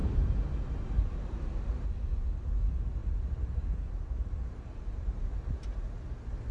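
A deep, steady rumbling drone, with a faint tick about five and a half seconds in.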